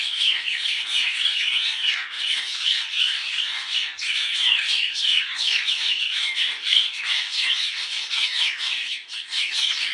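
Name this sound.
birds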